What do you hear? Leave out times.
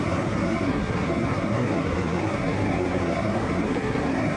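Large farm tractor's diesel engine running at a steady pitch while driving across a field, heard from inside the closed cab as an even low drone.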